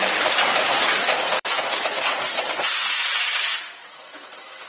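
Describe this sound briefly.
Automatic cable stripping machine at work.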